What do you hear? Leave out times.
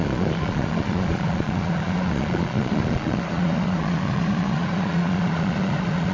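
Fire engine idling with a steady low hum.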